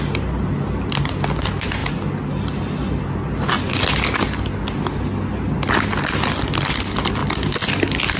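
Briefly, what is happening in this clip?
Plastic snack wrapper crinkling and crackling in the hands as a packaged croissant is handled and opened.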